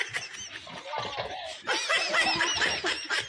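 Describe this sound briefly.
Young people laughing hard in quick high-pitched bursts. The laughter comes in three bouts.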